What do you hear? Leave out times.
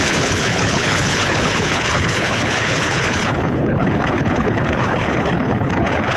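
Loud, steady rushing noise with no clear pitch, like wind buffeting a phone's microphone.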